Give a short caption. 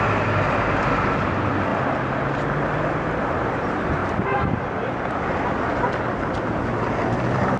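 Street traffic noise with a steady low engine hum.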